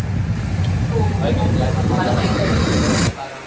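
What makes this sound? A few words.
film soundtrack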